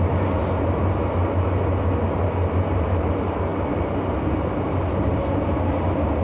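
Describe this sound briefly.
MTR M-Train electric multiple unit running at speed, heard from inside the passenger car: a steady loud rumble of wheels and motors with a low hum.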